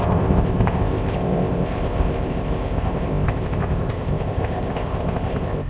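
Motorcycle riding on a loose gravel road: a steady rumble of tyres on gravel mixed with strong wind buffeting the microphone, with scattered small clicks of stones.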